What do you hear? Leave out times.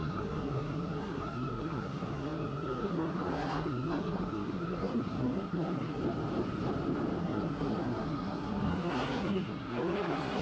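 Car wash tunnel machinery running with a steady drone and a constant whine, heard from inside a waiting car's cabin. Short bursts of water spray come now and then.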